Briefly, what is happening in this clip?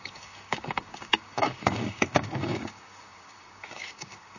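Hands handling a plastic accelerator pedal and position sensor assembly.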